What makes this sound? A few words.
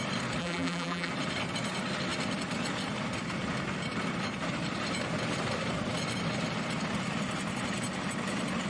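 rail cart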